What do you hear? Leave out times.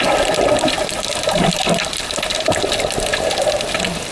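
Underwater sound picked up by a camera held below the surface: a muffled wash of moving water with many scattered sharp clicks and crackles.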